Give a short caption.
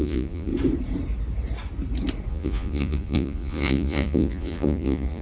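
Sluban plastic building bricks being handled and pressed together: scattered small clicks and soft rustling.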